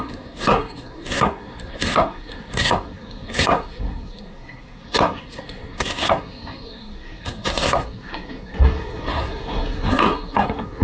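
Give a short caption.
Chef's knife chopping on a wooden cutting board.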